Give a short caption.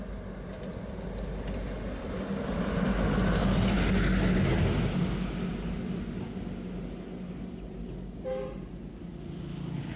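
Motor vehicles driving past, one after another.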